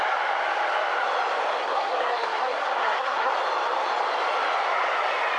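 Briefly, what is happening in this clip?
Freight train wagons, tank wagons and car carriers, rolling past at speed: a steady, loud rush of steel wheels on rail.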